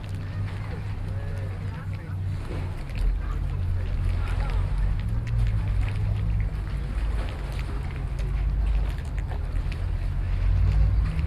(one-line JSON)
{"title": "Oslo, Bygdoy, Jetty", "date": "2011-06-04 17:33:00", "description": "Norway, Oslo, Jetty, boat, water, binaural", "latitude": "59.90", "longitude": "10.70", "altitude": "3", "timezone": "Europe/Oslo"}